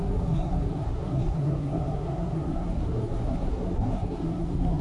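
A steady low mechanical hum with two held tones over a low rumble, with a few faint ticks.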